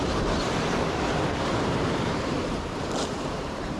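Steady rushing noise of sea surf and wind buffeting the microphone, with one brief click about three seconds in.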